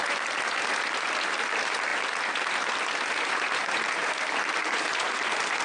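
Crowd of people clapping in steady, sustained applause.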